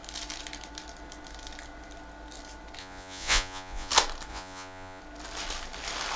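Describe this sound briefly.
Shiny foil trading-card pack wrappers being torn open and crinkled by hand.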